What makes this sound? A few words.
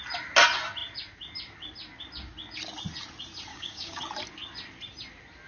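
cooking pots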